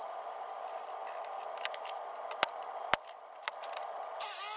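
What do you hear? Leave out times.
Small clicks and taps of marking out.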